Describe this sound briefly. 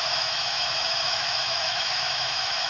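Steady running noise of a motorcycle on the move, engine and wind blended into a constant thin hiss with a high whine and little bass.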